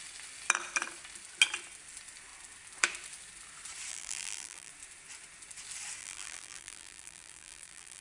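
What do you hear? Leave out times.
Paratha and egg frying in oil on a flat griddle: a steady sizzle with scattered clicks of a utensil.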